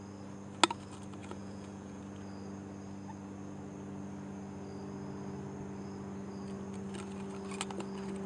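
Crickets chirring steadily over a low steady hum that slowly grows a little louder, with one sharp click about half a second in and a few faint ticks near the end.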